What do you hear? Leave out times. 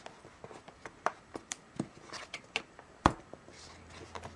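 A cardboard product box being handled and pried open by hand: scattered clicks and taps, with fingernails scraping on the card.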